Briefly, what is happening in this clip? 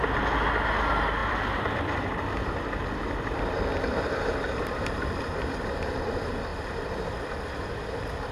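Wind rumble on a bicycle helmet camera's microphone mixed with road and traffic noise while riding along a city bike lane.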